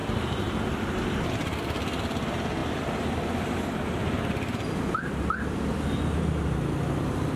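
Busy street traffic: a steady rush of engine and road noise, with two short rising chirps about five seconds in.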